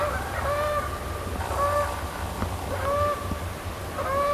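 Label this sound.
bird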